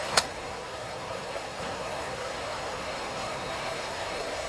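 Hush puppies deep-frying in a pot of hot oil, a steady sizzle, with one sharp click near the start as the slotted metal skimmer knocks against the pot.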